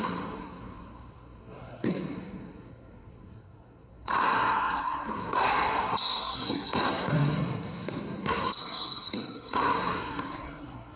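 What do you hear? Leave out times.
Ball game in a gym hall: a ball is struck and bounces with echoing impacts.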